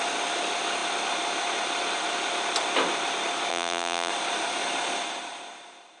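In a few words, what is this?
engine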